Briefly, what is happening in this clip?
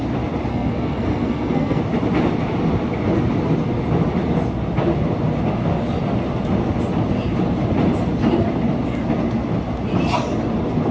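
Seoul Subway Line 1 express train running at speed on surface track, heard from inside a carriage. It makes a steady low rumble of wheels on rail, with a few faint, irregular clicks.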